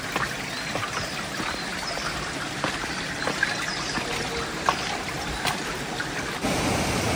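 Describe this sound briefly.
Steady running water of a stream, with scattered footsteps on a stone path.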